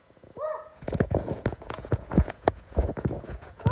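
A short pitched call that rises and falls about half a second in, then a rapid, irregular run of knocks and clicks.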